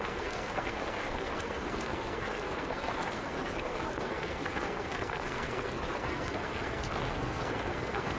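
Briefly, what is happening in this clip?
Steady rush of a mountain river.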